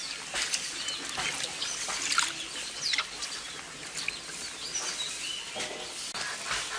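Birds chirping in short, scattered calls, with brief splashes from hands washing dried jujubes in a bowl of water.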